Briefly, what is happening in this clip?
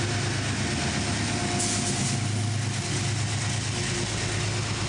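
Metro-North GE P32AC-DM Genesis locomotive's V16 diesel engine running steadily as the train draws up at the platform.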